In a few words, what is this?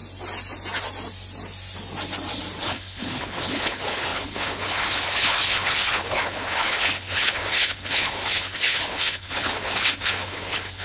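air blowgun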